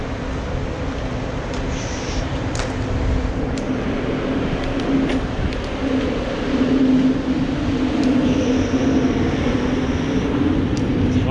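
Wind noise and city traffic heard from a moving bicycle, with a steady low hum throughout and a thin high whine lasting about two seconds midway.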